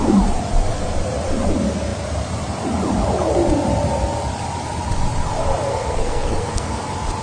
PALAOA (PerenniAL Acoustic Observatory) - Antarctic underwater soundscape - Livestream recording from PALAOA ::: 20.11.2007 19:55:25